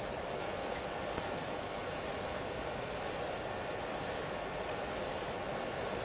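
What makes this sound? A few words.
insect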